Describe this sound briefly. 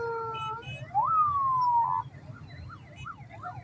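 Emergency-vehicle siren: a few slow rising and falling whoops.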